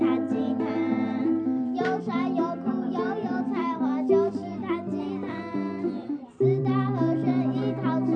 Coffee Maternal grandmother, Puli, Taiwan - Reunion
Family reunion，Playing guitar together。
Zoon H2n MX+XY (2015/9/27 010), CHEN, SHENG-WEN, 陳聖文
Nantou County, Taiwan, 27 September